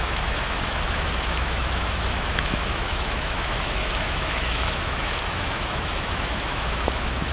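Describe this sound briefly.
Heavy rain mixed with hail pouring down onto a wet road: a steady dense hiss with scattered sharp ticks of hailstones landing, and a low steady rumble underneath.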